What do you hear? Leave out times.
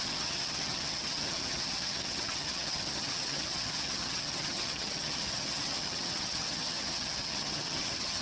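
Floodwater pouring over a low river dam: a steady, unbroken rush of falling water from a river running high and brown in flood.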